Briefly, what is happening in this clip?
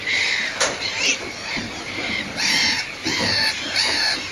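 A racket of nesting black-headed gulls: many short calls overlapping without a break.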